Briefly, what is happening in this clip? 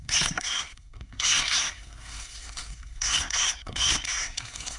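Battery-powered electric pruning shears cutting grapevine canes: a short, high motor whine with each snip of the blade.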